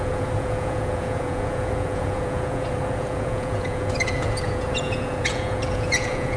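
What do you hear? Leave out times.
Steady low rumble and hum of a badminton hall.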